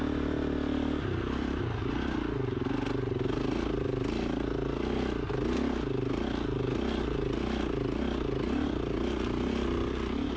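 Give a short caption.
Dirt bike engine running under load while riding up a dirt hill trail, its pitch rising and falling with the throttle.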